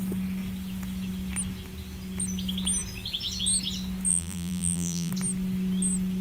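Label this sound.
nestling birds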